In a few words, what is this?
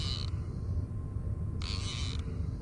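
fishing reel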